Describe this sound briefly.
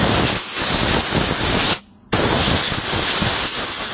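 Compressed air from an air-compressor blow gun hissing into a laptop's exhaust vent, blowing dust out of the cooling fan. It comes in three blasts.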